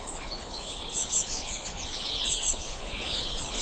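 Small birds chirping, many short high calls, over a steady low background rumble.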